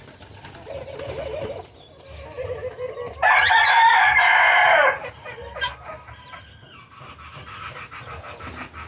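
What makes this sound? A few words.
chicken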